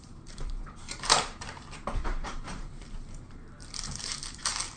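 Upper Deck hockey card pack wrappers being torn open and crinkled while cards are handled: a few short rips and rustles, one sharp one about a second in, then a longer rustle near the end.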